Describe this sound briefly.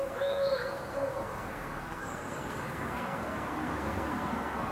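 Garden birds calling.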